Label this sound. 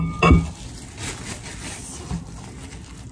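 dough handling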